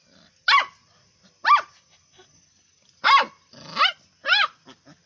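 Young puppy barking: five short, high-pitched barks, each rising and falling in pitch, with a few faint little yips near the end.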